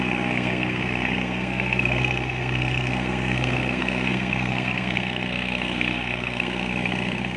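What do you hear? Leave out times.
A fishing boat's engine running steadily at sea.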